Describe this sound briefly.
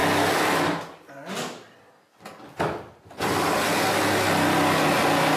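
Jigsaw cutting through a 3/4-inch wooden wall board, running steadily.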